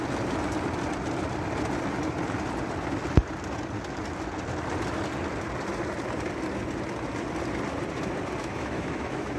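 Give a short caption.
Rain pattering steadily on a camper van's insulated metal roof, heard from inside the van.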